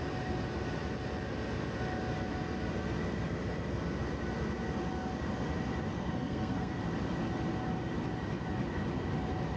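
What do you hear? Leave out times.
GE U20C (GEU-20) diesel-electric locomotive running as it pulls a passenger train away and passes close by.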